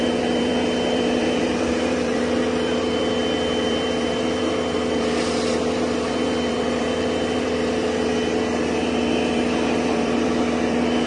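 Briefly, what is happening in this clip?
An electric motor running steadily under load, a constant whine over a hiss.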